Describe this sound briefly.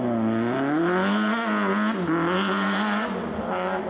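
Rally car engines driven hard through corners, one car after another, each revving up and dropping in pitch repeatedly on gear changes and lifts.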